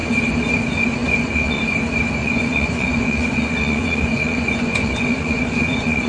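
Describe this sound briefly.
Night insects chirring steadily at one high pitch, with a steady low hum beneath them.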